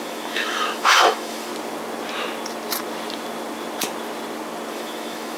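A person sneezing once, loudly, about a second in, with a short breathy intake just before it. Two faint sharp clicks follow a couple of seconds later.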